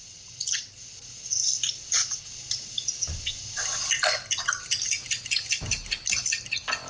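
Loud, wet chewing and lip-smacking of a person eating, a busy irregular run of sharp little clicks and smacks over a video call, with a couple of dull low thumps about three and five and a half seconds in.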